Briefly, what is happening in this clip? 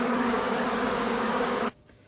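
A swarm of honeybees buzzing, a dense drone of many wingbeats.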